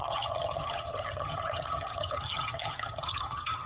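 Brewed tea pouring in a thin stream from a handleless bowl-shaped teapot into a glass pitcher, trickling and slowly tapering off towards drips as the pot empties.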